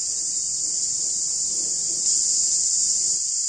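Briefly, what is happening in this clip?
Cicadas calling in chorus.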